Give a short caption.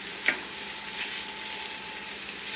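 Steak searing in a frying pan: a steady fat sizzle full of small crackles and pops.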